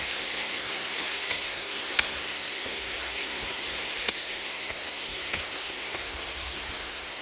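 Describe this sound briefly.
Small waterfall cascading down a sloping rock face.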